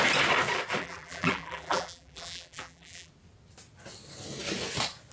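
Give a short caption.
Cardboard boxes and plastic wrapping being handled and moved.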